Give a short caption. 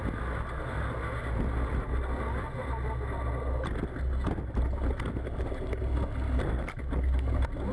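A Formula Offroad buggy's engine running hard, heard from a camera mounted on the car, as it charges a steep climb and rolls over.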